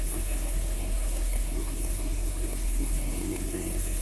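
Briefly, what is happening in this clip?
Fishing boat's engine running steadily at a constant speed: an even hum over a low drone.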